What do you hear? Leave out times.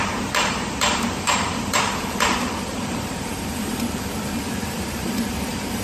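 Camless CNC spring forming machine running on 0.3 mm wire: a steady mechanical hum.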